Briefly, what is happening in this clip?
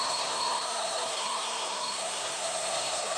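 Wagner W100 handheld HVLP paint sprayer running and spraying paint: a steady whirring hiss from its turbine with a high whine.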